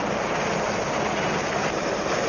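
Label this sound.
helicopter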